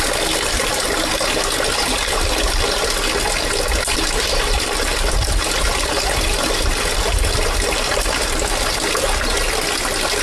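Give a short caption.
Running water: a small waterfall spilling into a pool.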